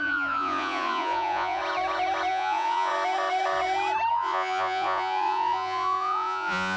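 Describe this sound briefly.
Sirens of several fire engines sounding together after being switched on all at once.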